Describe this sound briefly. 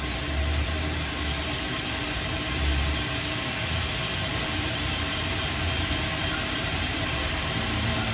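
Haas ST-30SSY CNC lathe running a machining cycle: a steady machine hum.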